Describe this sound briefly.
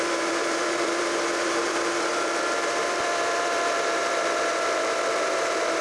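High-powered countertop blender running steadily at a constant pitch, grinding walnuts and water into a smooth gravy.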